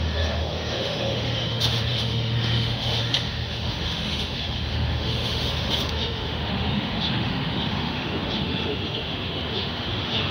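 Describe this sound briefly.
Small birds chirping over and over, with a low steady hum underneath.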